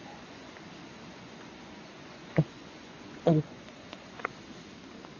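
Steady rushing of river water, with two short loud thuds about two and a half and three and a half seconds in, and a few faint clicks.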